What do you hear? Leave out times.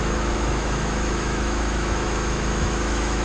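Steady mechanical hum of a running machine or fan, with a few faint small ticks.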